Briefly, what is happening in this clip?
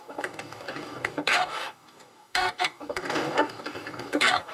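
Janome Continental M7 Professional sewing machine stitching in short runs of a few stitches, with clicks and brief pauses between them as the fabric is pivoted around a curve.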